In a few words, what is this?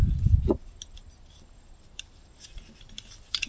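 metal parts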